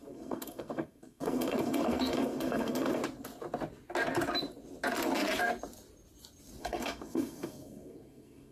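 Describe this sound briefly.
Electric sewing machine stitching a seam through thick quilted fabric layers.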